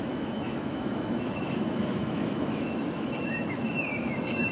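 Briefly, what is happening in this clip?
A CAF Urbos low-floor tram of the Belgian Coast Tram rolls in toward the stop with a steady rumble of wheels on rail.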